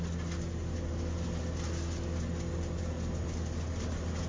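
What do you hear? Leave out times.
New Holland grape harvester working a vine row, heard from inside the cab.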